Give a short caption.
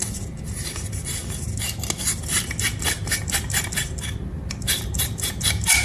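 Rapid clicking and scraping of a bulb's metal screw base being twisted into a plastic screw-type lamp holder.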